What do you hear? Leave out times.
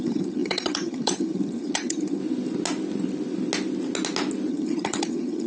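A cat biting and chewing a stick of dry, uncooked pasta: a series of sharp, irregular crunches and cracks.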